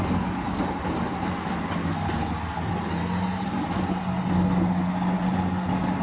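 A Renault eight-wheel dump truck's diesel engine running steadily while the tipper body is raised to unload soil.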